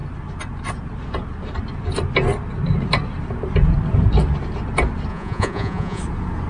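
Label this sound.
ratchet wrench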